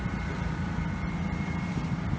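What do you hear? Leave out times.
Tour boat's engine running with a steady drone while under way, over a wash of water and wind noise.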